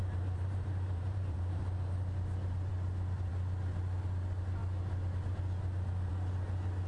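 Cessna T-41's 210-horsepower piston engine and constant-speed propeller, heard inside the cabin as a steady, unbroken low drone in cruise flight.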